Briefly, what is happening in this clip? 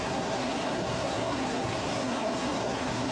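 Steady whirring noise of a fan running, with a few faint held tones and no change in level.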